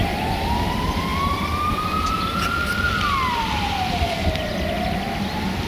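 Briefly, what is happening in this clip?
A wailing siren.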